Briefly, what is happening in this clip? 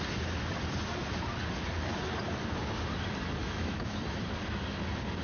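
Norfolk Southern freight train's cars, mostly covered hoppers, rolling past at steady speed: a continuous rumble of steel wheels on rail with scattered clicks as the wheels cross rail joints.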